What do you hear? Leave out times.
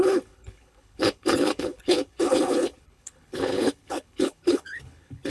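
A cut-off piece of rubber balloon blown through as a makeshift reed, buzzing in many short, irregular blasts with brief gaps between them.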